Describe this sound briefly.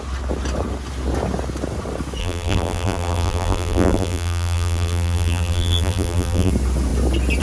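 Small trawler's engine running with a steady low drone while the trawl net is hoisted up on the boom.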